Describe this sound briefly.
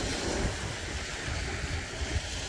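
Baltic Sea surf washing onto a sandy beach, a steady wash of noise with wind rumbling on the microphone.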